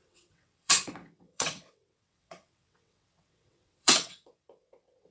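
Small hammer striking the handle of a ratchet wrench set on a Homelite hedge trimmer engine, knocking a fastener loose: three sharp metallic blows, about a second in, just after, and about four seconds in, with a light tap between the second and third.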